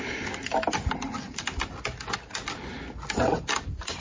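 Irregular faint plastic clicks and ticks from a multi-wire harness connector on a battery's BMS module, worked at by a gloved hand to unplug it.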